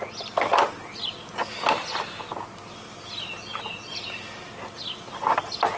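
Hand handling of a plastic air filter cover and its twist-lock knob on a lawn tractor engine: a few sharp plastic clicks and knocks, the two loudest about a second and one and a half seconds in, with a cluster of smaller clicks near the end. Faint bird chirps sound in between.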